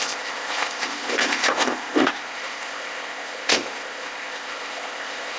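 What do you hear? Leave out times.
Water poured from a jug splashing onto bare soil.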